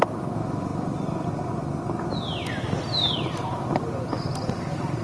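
Two short, high animal calls, each sliding down in pitch, about a second apart in the middle, over a steady low rumble of background noise, with a single sharp click near the start.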